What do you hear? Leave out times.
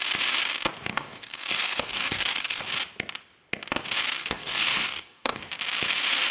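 A 160-shot 20 mm firework barrage cake firing a fast run of crackling bombettes.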